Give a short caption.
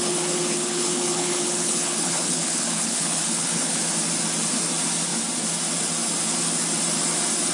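Northwood Model 58E CNC router running.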